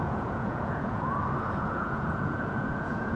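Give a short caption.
Emergency vehicle siren in a slow wail.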